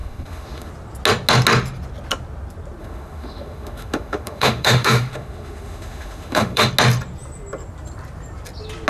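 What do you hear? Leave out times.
Mallet striking a chisel as a mortise is chopped into a timber beam: short, sharp knocks in quick groups of two to four.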